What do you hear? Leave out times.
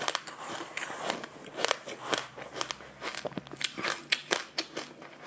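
A person biting and chewing a sesame-seed-coated piece of food, making dense crunching and crackling with many quick snaps one after another.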